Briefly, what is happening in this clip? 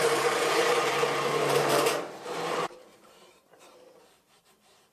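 Turning tool cutting into a wooden bowl blank spinning on a wood lathe: a continuous rasping, scraping cut, broken by a few short pauses as the tool is eased off.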